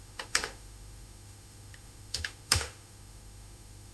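Computer keyboard keystrokes in two short groups: a couple of keys about half a second in, then a few more between two and three seconds in.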